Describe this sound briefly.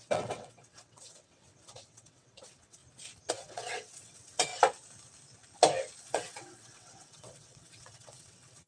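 Chickens clucking and calling on and off.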